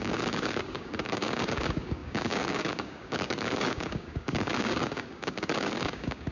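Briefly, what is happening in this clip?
Fireworks display: a few heavy, separate shell bursts.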